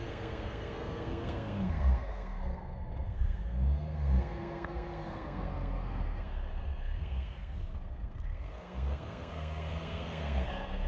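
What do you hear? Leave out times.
Land Rover Freelander driving through deep snow, its engine pitch rising and falling again and again with the throttle as it ploughs along. It gets louder as it comes closer.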